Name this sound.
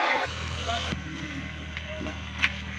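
boat engine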